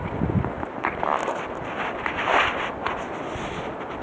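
A sharp click about a second in, followed by a few short scuffs and smaller clicks, over faint outdoor background hiss.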